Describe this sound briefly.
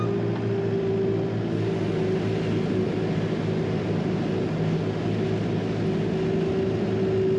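Skid steer loader running steadily, heard from inside its cab.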